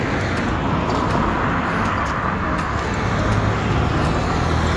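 Road traffic passing on the street: a steady rush of tyres and engines, with a deeper engine hum building through the second half.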